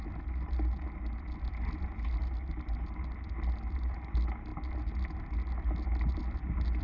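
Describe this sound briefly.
Mountain bike ridden along a dirt forest singletrack, heard from a camera mounted on the bike or rider: a steady, heavy wind rumble on the microphone, with tyre noise on dirt and leaves and small knocks and rattles from the bike over bumps.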